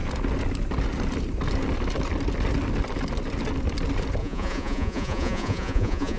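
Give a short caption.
Hardtail mountain bike ridden down a gravel dirt trail. Its knobby tyres rumble and crunch over loose stones, and the bike rattles and knocks with many small clicks, over a steady rush of wind on the microphone.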